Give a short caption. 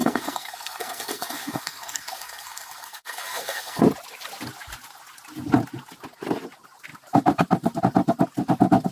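Fresh turmeric roots being scrubbed by hand in a plastic basin of water, with splashing and trickling.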